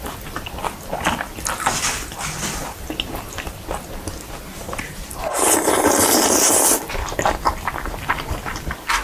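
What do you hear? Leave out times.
Close-miked eating sounds: moist chewing.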